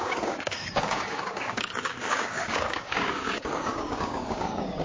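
Skateboard riding: a loud rush of wheels rolling with several sharp clacks of the board. Over the last second or two the sound grows steadily duller, its high end fading.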